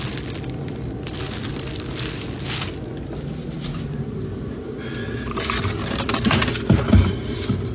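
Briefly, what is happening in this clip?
Plastic trash bag rustling and crinkling as it is carried.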